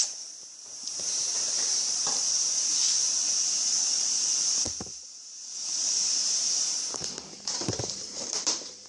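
A steady high hiss that swells and fades in three long stretches, with a knock about four and a half seconds in and a run of clicks and knocks near the end.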